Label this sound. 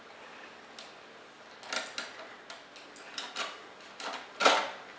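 CD drive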